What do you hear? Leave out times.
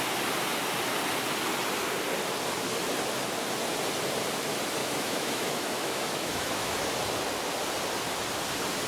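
Steady rush of a mountain stream running over rocks, an even noise with no breaks.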